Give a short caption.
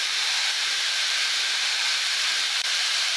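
High-speed engraving spindle running while a pointed cutter marks graduation lines in metal.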